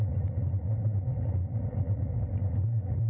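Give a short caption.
Steady muffled rumble of a bicycle riding over wet city streets, picked up through a handlebar-mounted GoPro Hero 2's sealed housing, with the drone of traffic around it. A strong low hum holds unchanged throughout.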